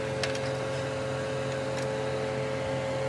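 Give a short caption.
Sawmill machinery running with a steady hum.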